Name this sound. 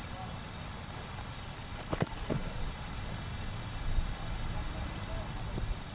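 ball kick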